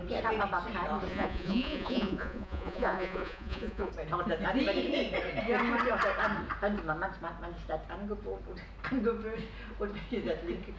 haan, cafe karnstedt, konversationen - haan, cafe karnstedt, konversationen 02
gespräche unter älteren menschen im cafe karnstedt, nachmittags
soundmap nrw:
social ambiences, topographic fieldrecordings, listen to the people